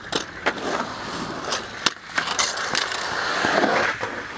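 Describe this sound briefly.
Skateboard wheels rolling hard on concrete park surfaces, with repeated sharp clacks of the board and trucks hitting the concrete.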